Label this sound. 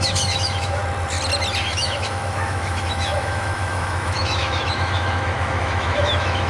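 birds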